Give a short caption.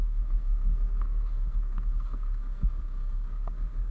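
A small boat's outboard motor running steadily, with scattered light clicks and knocks.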